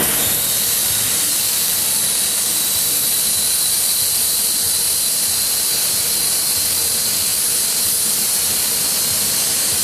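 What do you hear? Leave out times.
Plasma torch of an AKS dura-kut gantry plasma table cutting a large metal dome.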